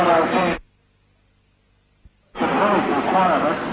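A man's commentary voice that cuts off suddenly about a second in. The sound then drops out to dead silence for about a second and a half, with one faint tick, before the voice resumes.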